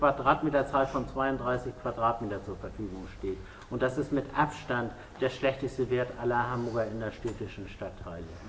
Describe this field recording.
Erdgeschoss Frappant, Große Bergstraße, Hamburg